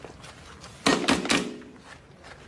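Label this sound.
hits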